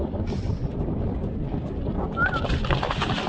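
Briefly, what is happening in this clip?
Pony galloping on turf with wind rushing over a helmet-mounted microphone.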